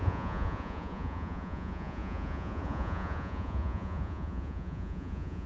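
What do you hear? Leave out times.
Road traffic passing outdoors.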